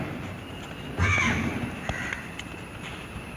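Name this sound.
crow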